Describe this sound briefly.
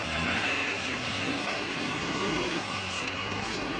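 Rock crawler buggy's engine revving up and down in repeated bursts under load as it climbs a steep rock ledge, running steadily between the blips.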